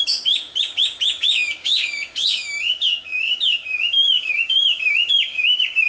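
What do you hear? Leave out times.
Chinese hwamei (wambi) singing loudly: a rapid, varied stream of rich whistled phrases in two long bouts.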